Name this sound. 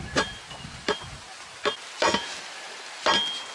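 knocking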